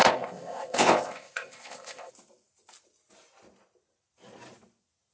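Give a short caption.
Long wooden boards knocking and clattering against each other as one is pulled from a stacked pile and laid across a wooden rack.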